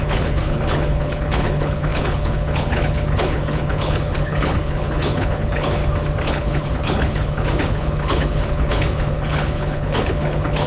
Stau/Hunte, Oldenburg - animal food factory at night
Oldenburg, river Hunter, Agravis food factory, conveyer belt and drone at night
(Sony PCM D50, DPA4060)
Oldenburg, Germany, 15 September